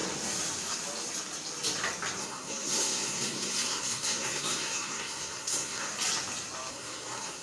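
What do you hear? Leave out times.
Eggs being cracked against the rim of a wok, giving a few sharp knocks, over the steady sizzle of hot oil frying green chillies and egg.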